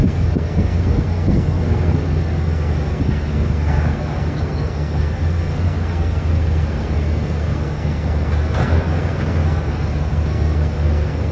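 A steady low engine drone holding one even pitch throughout, over faint background hiss.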